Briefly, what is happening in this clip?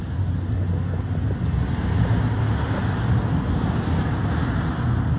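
Wind rumbling on a phone microphone.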